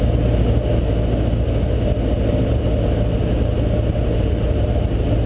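Steady drone of a Cessna 152's piston engine and propeller, heard inside the small cockpit in flight.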